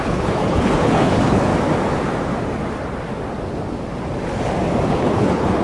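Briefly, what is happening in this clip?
Mediterranean surf.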